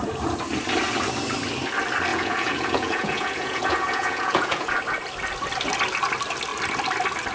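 Toilet flushing: water rushing into and through the porcelain bowl, starting suddenly and running steadily.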